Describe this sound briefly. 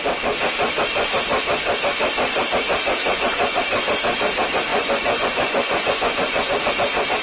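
Small blue tank steam locomotive Bluebell working along the line.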